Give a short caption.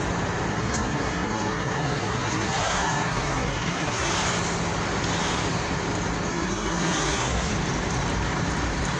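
Car cabin noise while driving.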